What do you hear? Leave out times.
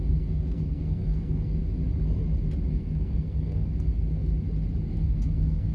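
Airliner cabin noise while taxiing after landing: a steady low rumble of the jet engines at low power and the wheels rolling on the pavement, with a steady hum that fades in and out.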